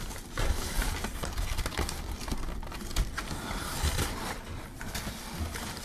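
White packing paper crinkling and rustling as it is pulled open by hand to unwrap a plant.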